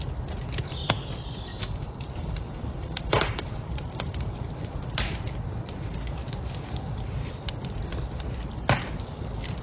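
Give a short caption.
Split wood logs burning in a brick fireplace: a steady low rush of flame with sharp, irregular pops and snaps from the burning wood.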